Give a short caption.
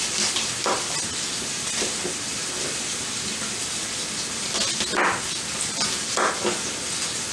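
Rump roast searing in a hot skillet, a steady sizzle, with a kitchen knife chopping celery on a cutting board.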